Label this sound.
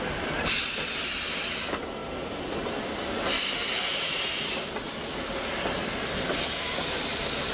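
steam locomotive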